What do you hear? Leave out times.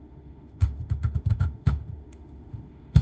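Objects being handled: irregular clicks, taps and light knocks.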